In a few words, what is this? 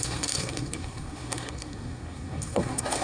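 knife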